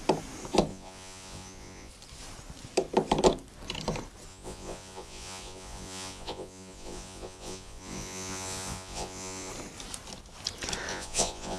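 Scattered plastic clicks and knocks as a phone cradle is unclipped from a motorcycle's navigation mount and a BMW Nav 6 sat-nav is seated in the mount. The loudest cluster of knocks comes about two and a half to three and a half seconds in.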